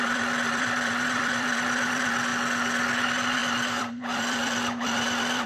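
Compact electric sewing machine stitching a seam under foot-pedal control, its motor running steadily. It stops briefly about three and a half seconds in and again a second later, then pauses near the end before a short final burst.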